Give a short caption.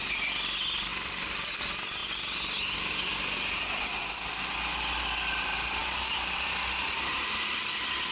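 Rental go-kart's engine running at speed, heard from the driver's seat.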